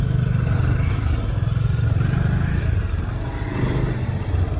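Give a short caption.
Motorcycle engine running at low speed as the bike rolls along, heard from on the bike.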